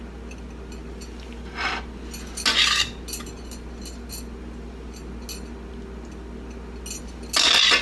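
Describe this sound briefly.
A spoon or utensil clinking and scraping against a ceramic plate while sauce is drizzled over sliced teriyaki chicken.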